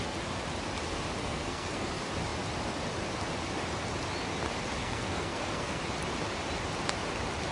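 Steady rain falling, an even hiss that does not let up.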